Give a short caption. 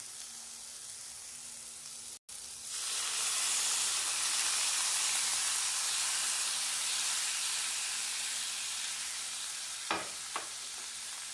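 Chicken, egg and tomato frying in a non-stick pan.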